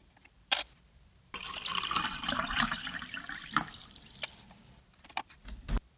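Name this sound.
water filling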